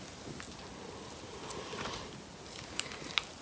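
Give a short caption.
Homemade glue slime being stretched and squeezed in the hands.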